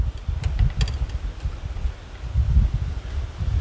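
Irregular low rumble of wind on the microphone, with a few faint light clicks in the first second and a half as metal wire is worked by hand around nails into a spiral.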